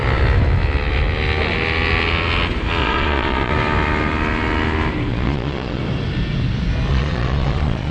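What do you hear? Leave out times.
Airflow buffeting the microphone of a paraglider's harness camera in flight.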